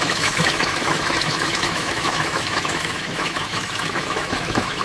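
Kitchen tap running into a plastic basin of water in a steel sink, with small splashes as a hand moves packs of frozen mussels around in the water.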